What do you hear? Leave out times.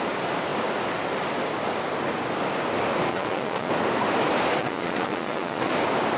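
Ocean surf breaking and washing over shoreline rocks.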